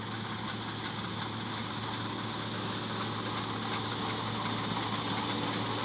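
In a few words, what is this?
farm machine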